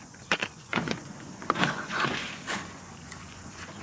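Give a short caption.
Handling noises of a metal bucket and a plastic feeder: scattered knocks and clatters.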